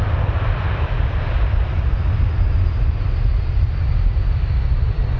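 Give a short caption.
Airbus A330-300 jet engines running loud on the runway: a steady low rumble with a faint high whine over it.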